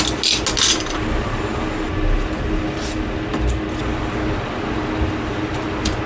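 Desk handling sounds: sheets of paper and a ruler handled on a wooden desk, with a quick cluster of sharp clicks and taps about half a second in and a few fainter ones later, some of them keyboard keystrokes. A faint steady hum runs underneath, and the sound cuts off just before the end.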